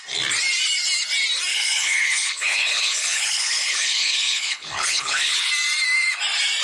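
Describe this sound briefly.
Young domestic pigs squealing almost without pause: high, wavering squeals with a few short breaks.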